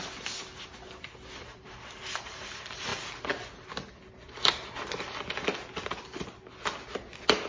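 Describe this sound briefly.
Brown paper gift bag crinkling, rustling and tearing in irregular bursts as a small Morkie dog bites and tugs at it.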